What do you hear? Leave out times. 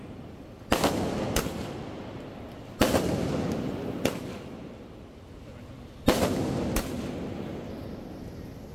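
Aerial fireworks bursting overhead.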